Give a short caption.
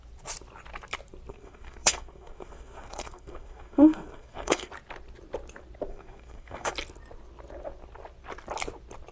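Close-up eating sounds of a person slurping and chewing thick Chinese glass noodles coated in spicy sauce: wet mouth clicks and smacks coming irregularly, with a few longer slurps.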